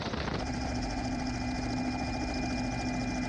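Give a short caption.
Kamov Ka-32 coaxial-rotor helicopter in flight, heard close up from beneath the fuselage: a steady rotor chop with a pitched turbine whine.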